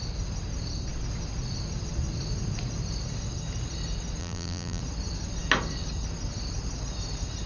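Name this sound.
insects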